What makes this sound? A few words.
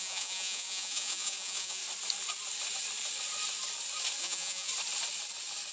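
welding torch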